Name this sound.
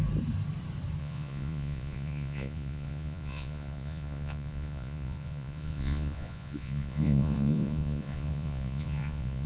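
car engine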